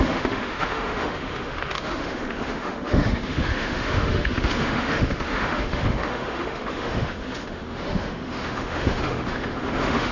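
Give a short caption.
Giant Trance X 2 full-suspension mountain bike descending fast on dirt singletrack, heard from a camera mounted on the rider or bike. Wind buffets the microphone over a constant rush of tyres on dirt and gravel, with frequent knocks and clatters as the bike rattles over bumps.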